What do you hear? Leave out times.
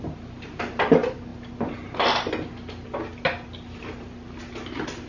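Metal forks clinking and scraping on ceramic plates as two people eat, in many irregular short taps and clicks.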